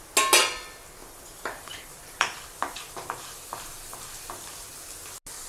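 Oil sizzling as chana dal, urad dal and peanuts fry in a kadai during tempering, with a wooden spatula stirring and scraping them. Scattered ticks run through it, with two sharper clicks just after the start.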